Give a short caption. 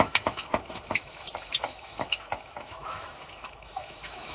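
A person chewing a crispy, biscuit-like chocolate close to the microphone.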